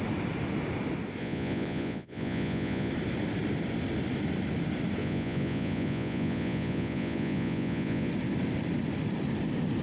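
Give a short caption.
Water rushing out of a dam's sluice gates and pouring over a concrete weir: a loud, steady, deep rush.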